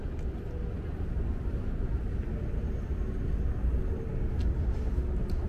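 Low rumble of street traffic, a vehicle engine slowly growing a little louder, with a few faint clicks.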